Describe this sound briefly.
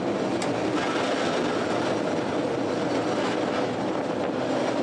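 Heritage streetcar heard from on board at the front platform, running along street track: a steady rumble and rattle of wheels and car body.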